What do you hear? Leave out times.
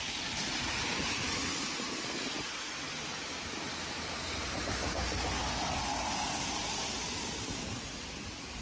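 Vehicles passing on a wet street, a steady hiss that swells and fades several times, with a low rumble as the louder ones go by.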